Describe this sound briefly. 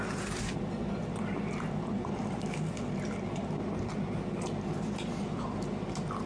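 Close-up chewing of a slice of frozen deluxe pizza: irregular wet mouth clicks and small crunches of the crust, over a steady low hum.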